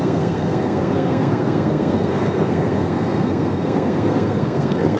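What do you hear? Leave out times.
Steady cabin noise inside an Airbus A321neo in flight: the even rush of engines and airflow.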